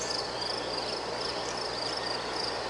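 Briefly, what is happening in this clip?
Rural outdoor ambience: an insect trilling in a steady, even pulse, with scattered bird chirps over a low wash of background noise.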